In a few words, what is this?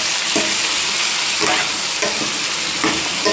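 frying food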